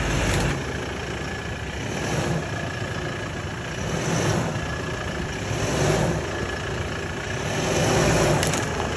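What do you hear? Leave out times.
Four-wheel-drive engines running low and steady as the vehicles crawl up a rocky dirt track.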